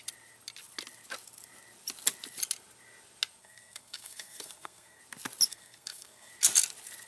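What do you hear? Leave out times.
Scattered light clicks and clinks of plastic sprinkler valve parts being handled and worked loose by hand, with pliers close by.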